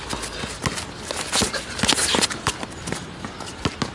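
Basketball dribbled hard on an outdoor court: sharp, irregularly spaced bounces, two in quick succession about two seconds in, mixed with sneaker footsteps on the court.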